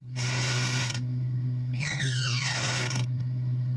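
Film soundtrack effects over a steady low hum: a burst of hiss in the first second, then about two seconds in a pitched sound sliding steeply down in pitch with hiss, lasting about a second.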